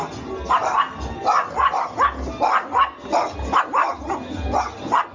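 A dog barking over and over, in short barks about two or three a second.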